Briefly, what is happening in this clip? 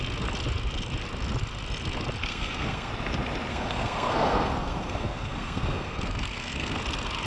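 Wind buffeting the action camera's microphone during a bicycle descent, with steady rumble from tyres on the asphalt.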